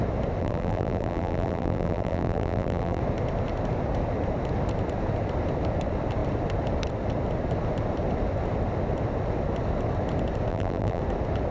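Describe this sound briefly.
Motorcycle cruising at highway speed: a steady rush of wind on the microphone, with engine and road noise underneath.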